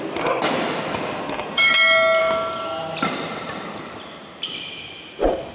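Badminton rally: sharp racket hits on the shuttlecock and a heavy thud near the end. About one and a half seconds in, the bright ringing chime of a subscribe-button bell effect starts suddenly and fades over a second or so. It is the loudest sound.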